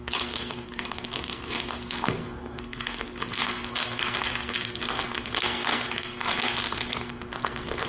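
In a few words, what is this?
foil wrapper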